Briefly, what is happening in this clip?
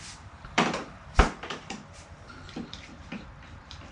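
One-handed bar clamps being handled, squeezed and set to bend a steamed wooden trim board over a form: scattered sharp clicks and knocks of clamp and wood.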